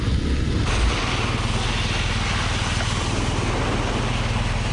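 Motorcycle engine running steadily with an even pulsing beat, after a short loud thump about a second in.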